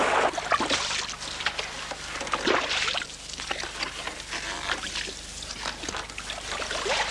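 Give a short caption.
Water splashing and sloshing.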